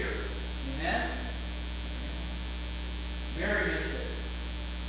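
Steady electrical mains hum throughout, with a few short bits of a man's voice about half a second in and again around three and a half seconds in.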